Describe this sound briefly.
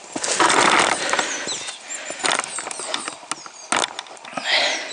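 A heavy forged felling axe.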